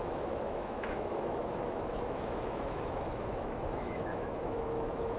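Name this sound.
cricket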